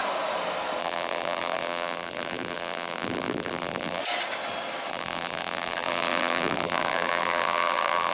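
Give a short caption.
Fendt 724 Vario tractor working under load as it buckrakes grass on a silage clamp.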